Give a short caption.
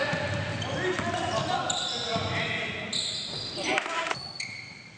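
Basketball game sounds in a gymnasium: the ball bouncing on the hardwood court amid players' indistinct shouts and calls, echoing through the large hall.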